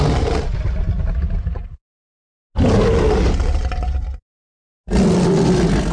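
Tiger roaring: three separate roars of about two seconds each, each starting and stopping abruptly, with a short silence between them.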